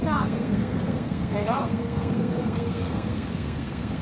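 Steady low rumble of vehicle traffic and engines, with two brief snatches of a voice, one just after the start and one near the middle.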